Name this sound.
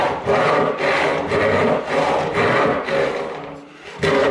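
hand saw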